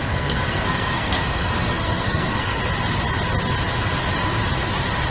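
Semi truck's diesel engine idling steadily, a low rumble heard from inside the cab.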